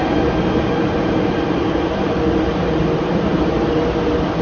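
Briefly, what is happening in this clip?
Subway train running through the station.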